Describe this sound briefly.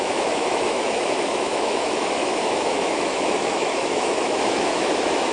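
Fast mountain river rushing steadily over a rocky bed and through a white-water rapid.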